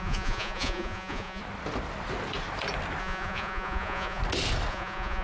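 Wind buffeting the microphone with a steady low rumble. Over it, a travel trailer's entry door and screen-door frame are pushed open, giving several sharp clicks and knocks; the loudest comes about four and a half seconds in.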